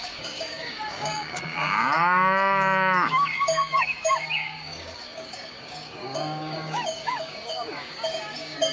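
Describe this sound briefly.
Cattle bells clanking steadily as a herd of cattle mills about.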